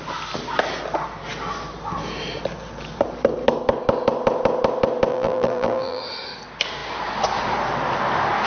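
Rapid tapping on vinyl click-lock floor panels, about five even knocks a second for nearly three seconds after a few scattered knocks, seating the panels' locking joints so they lie flat. A steady rustling noise follows near the end.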